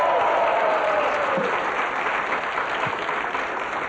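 Studio audience applauding, tapering off toward the end, with a long falling note heard over the clapping in the first second and a half.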